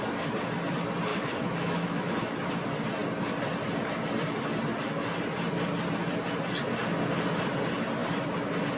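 A steady mechanical hum, a low drone under an even hiss, holding level with no distinct strikes.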